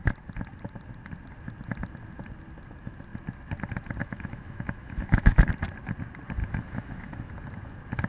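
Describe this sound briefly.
Mountain bike rolling down an asphalt street, its frame and handlebars rattling and clunking over bumps in the road, heard through a handlebar-mounted camera. Irregular sharp knocks stand out from the steady rumble.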